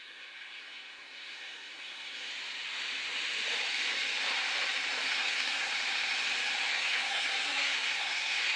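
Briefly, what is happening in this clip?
Belgian double-deck push-pull passenger train passing at speed, pushed by an electric locomotive.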